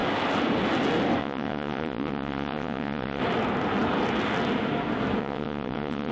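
A Lockheed Martin F-35B's Pratt & Whitney F135 engine is running in hover configuration, with the shaft-driven lift fan engaged and the rear nozzle swivelled down. It makes a loud, steady jet noise that holds even throughout.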